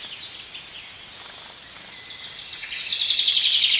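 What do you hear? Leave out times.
A songbird singing.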